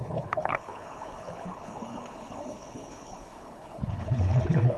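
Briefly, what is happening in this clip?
Underwater sound of scuba diving.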